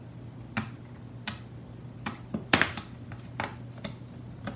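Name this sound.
plastic parts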